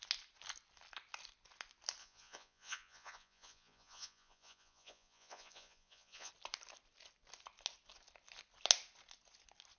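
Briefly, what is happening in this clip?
Glitter-filled clear slime being stretched, folded and squeezed by hands.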